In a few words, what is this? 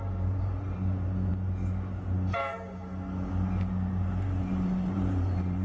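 train horn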